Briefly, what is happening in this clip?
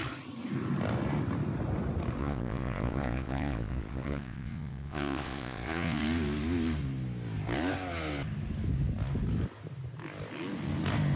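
Dirt bike engine revving.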